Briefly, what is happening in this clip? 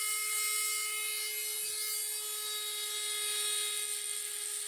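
Dremel rotary tool running with a steady high whine while its bit grinds the metal corners of an airsoft gearbox shell's cylinder window, rounding them off (radiusing) so they will not crack.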